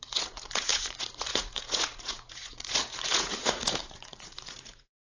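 Foil wrapper of a trading-card pack being torn open and crinkled by gloved hands: a dense run of sharp crackles that cuts off suddenly near the end.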